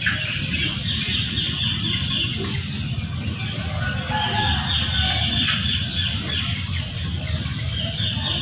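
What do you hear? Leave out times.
Morning birdsong: several birds chirping in repeated short trills, over a steady high-pitched hum.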